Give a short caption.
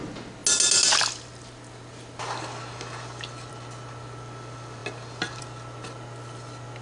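Kitchen sounds.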